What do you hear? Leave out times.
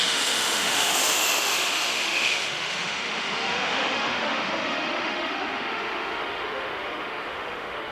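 Boeing RC-135W Rivet Joint's four CFM56 (F108) turbofans on landing approach, passing low overhead.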